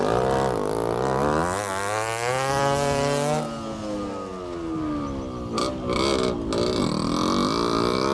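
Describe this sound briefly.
Motorcycle engines revving as riders pass close by.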